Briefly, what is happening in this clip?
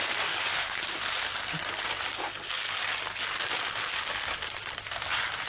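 Thin plastic bags of diamond-painting drills and their clear plastic packaging crinkling and rustling as they are handled, in long stretches broken by a few short pauses.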